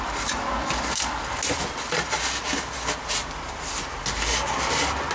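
Handling noise from a plastic funnel on a flexible vacuum-cleaner hose being moved into position: a few sharp clicks and knocks, the loudest about half a second in, with light rubbing between them.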